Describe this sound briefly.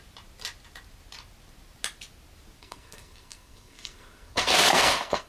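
Plastic Lego bricks clicking and tapping faintly.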